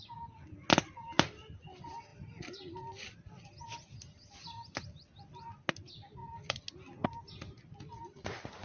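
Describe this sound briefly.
Wood fire crackling with scattered sharp pops.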